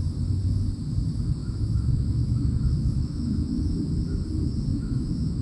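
A summer insect chorus keeps up a steady, unbroken high-pitched buzz at two pitches, over a low rumble, with a few faint short chirps between two and five seconds in.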